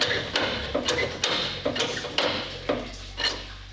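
Manual hydraulic hand pump on a choke control panel worked with a lever bar, charging the hydraulic accumulators: a metallic clank with each stroke, about twice a second, dying away near the end.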